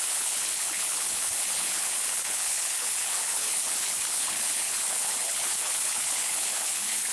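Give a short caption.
Fountain water falling and splashing steadily in a loud, dense hiss.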